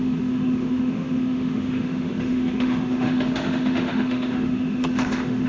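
A steady low hum, with faint clicks and rustles from about halfway in as a stack of books is handled and lowered.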